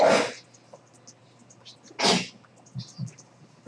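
A person sneezing twice: a loud sneeze just after the start, then a shorter, quieter one about two seconds later.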